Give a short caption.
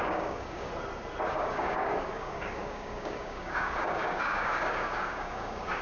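Scattered knocks and clacks of pool balls at a low level, including the clatter of balls being gathered and racked in a triangle.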